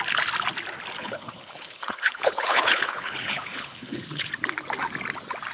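River water lapping and trickling around a drifting boat, with small scattered splashes.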